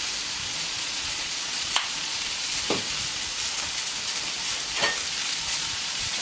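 Diced potatoes and small vegetables sizzling on a hot gas-fired hard-chrome steel plancha: a steady frying hiss, with a few sharp clicks about one and a half, two and a half and four and a half seconds in.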